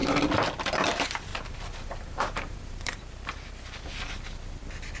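Sheets of paper being handled and rustled, loudest in the first second or so, then a couple of light clicks and faint pen scratching on paper.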